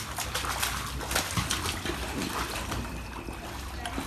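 Water splashing and sloshing in an inflatable pool as children kick and move through it, with frequent short splashes that thin out near the end.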